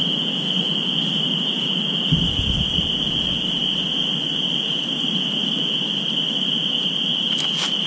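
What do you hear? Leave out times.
A steady, high-pitched chorus of frogs calling continuously.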